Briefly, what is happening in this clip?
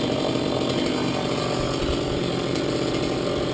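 Chainsaw running steadily and without a break, its pitch shifting slightly now and then.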